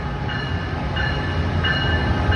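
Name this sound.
passenger train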